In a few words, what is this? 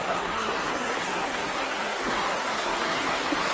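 stream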